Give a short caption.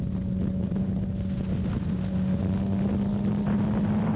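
Suzuki GSX-R sportbike engine running steadily at cruising speed.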